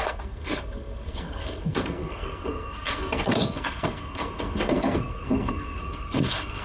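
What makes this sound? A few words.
welder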